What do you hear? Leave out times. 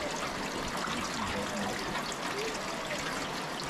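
Water running from a tank's tap in a steady trickle into a metal basin, with small splashes as hands move in the water.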